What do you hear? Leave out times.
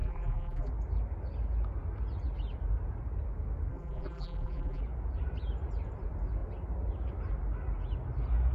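Crows cawing, with other birds calling now and then, over a steady low rumble.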